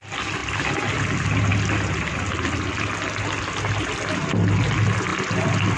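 Hilsa in mustard gravy simmering in a pan: a steady bubbling hiss over a low hum, with one louder knock about four and a half seconds in.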